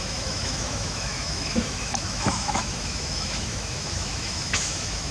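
Steady high-pitched drone of insects in the forest, with a few faint short clicks about one and a half to two and a half seconds in and once more near the end.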